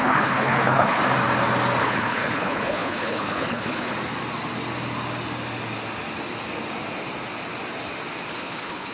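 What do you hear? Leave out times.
A motor vehicle's engine runs close by.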